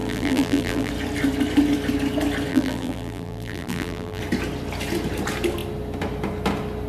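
Coolant concentrate and distilled water pouring from plastic gallon jugs into a plastic bucket, splashing steadily, being mixed 50-50. The pour eases off about three seconds in, then resumes unevenly with a few knocks of the jug.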